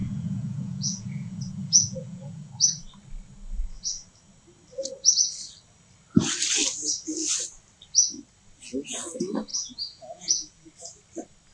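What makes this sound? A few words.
bird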